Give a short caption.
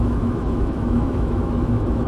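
Car driving slowly, heard from inside the cabin: a steady low rumble of engine and road with a constant hum running under it.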